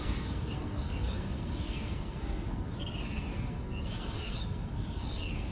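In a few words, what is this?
birds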